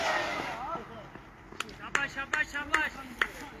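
Cricket players shouting during live play: a loud shout as the ball is bowled, then a quick run of short, sharp calls in the second half as a catch goes up and is dropped.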